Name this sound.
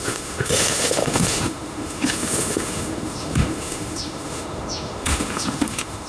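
digging tool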